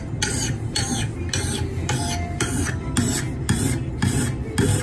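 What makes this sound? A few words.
knife sharpener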